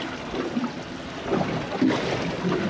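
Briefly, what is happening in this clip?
Small waves slapping irregularly against the hull of a drifting panga, with wind on the microphone.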